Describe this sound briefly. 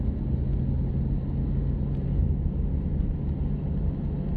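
Toyota Innova campervan driving, heard from inside the cabin: a steady rumble of engine and tyres on the road, with a low engine hum holding level.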